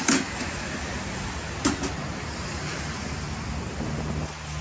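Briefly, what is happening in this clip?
City street traffic.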